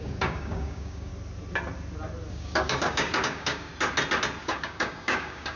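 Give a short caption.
Bursts of quick, sharp metal taps from hand-tool work on the base of a Rieter G38 ring spinning frame while it is being levelled, several strikes to a burst, with pauses between bursts.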